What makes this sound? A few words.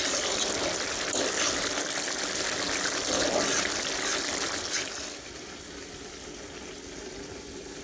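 water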